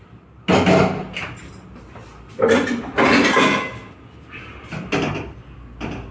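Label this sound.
cookware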